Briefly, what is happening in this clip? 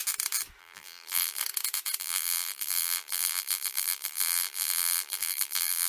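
MIG welder arc crackling and sizzling as a steel clutch-stop bracket is welded on all the way around.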